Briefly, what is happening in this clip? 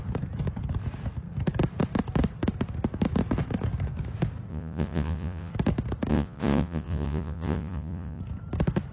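Large fireworks display: a rapid, unbroken barrage of shell bursts and crackling over a steady low rumble.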